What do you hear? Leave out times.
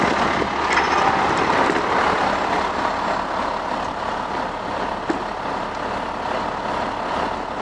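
Street traffic heard from a bicycle.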